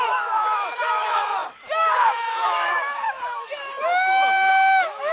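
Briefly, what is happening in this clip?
Spectators yelling and screaming encouragement in high, overlapping voices.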